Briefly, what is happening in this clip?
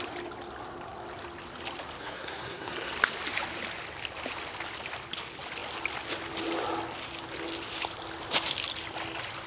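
Small waves lapping against a pebble-and-rock river shore, with scattered sharp clicks and crunches.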